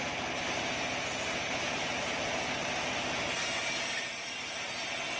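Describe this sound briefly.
Sawmill band saw running and ripping through an acacia log, a steady loud whine and rasp of the blade in the wood.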